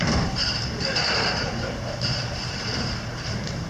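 A single dull thump about a third of a second in, an actor falling onto the wooden stage floor, followed by faint stage noise in the hall.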